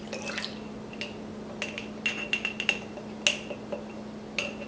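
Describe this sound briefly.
A wooden spoon stirring food in a glass mixing bowl: scattered scrapes and knocks against the glass.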